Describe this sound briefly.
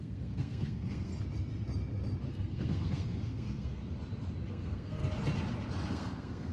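Double-stack intermodal freight cars rolling past close by: a continuous heavy rumble of steel wheels on rail with clickety-clack clatter, rising to harsher, higher-pitched flares several times as the cars go by.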